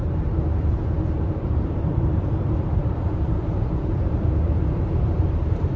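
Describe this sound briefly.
Steady road noise of a car at highway speed heard inside the cabin: a low, even rumble of tyres on pavement and engine hum.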